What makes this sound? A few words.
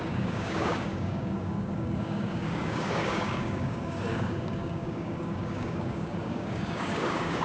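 waves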